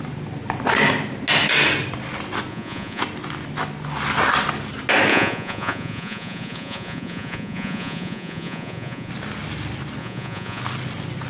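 A plastic slime tub is handled and opened, giving several loud crinkling snaps in the first half. After that comes quieter crackling as orange foam-bead floam is squeezed and stretched by hand.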